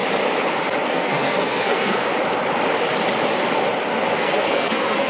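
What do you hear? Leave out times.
Shallow, rocky mountain stream flowing steadily over stones, close by and continuous.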